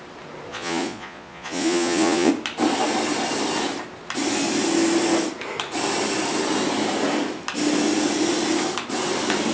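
Small electric tail-drive motor of a remote-control inflatable clownfish balloon whirring in repeated bursts of one to two seconds, with short breaks between them.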